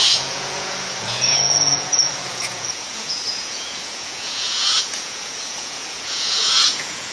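Tropical forest ambience: a low hooting call, bending slightly in pitch, repeats through the first half, over a steady background hiss. Three short, rising buzzy swells are heard about half a second in, past the middle and near the end, and a brief thin high whistle comes about one and a half seconds in.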